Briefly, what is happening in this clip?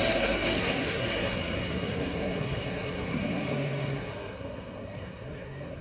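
Coal train's hopper wagons rolling past on the rails, the wheel and rail noise fading steadily as the train draws away.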